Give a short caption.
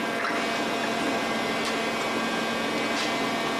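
Steady mechanical hum holding several fixed tones, with a few light clicks and taps as heavy steel plates are handled and set in place.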